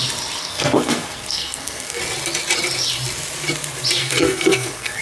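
Pork neck skewers sizzling on the hot grate of a small ceramic kamado grill, with a few sharp clicks of steel tongs against the grate as they are turned.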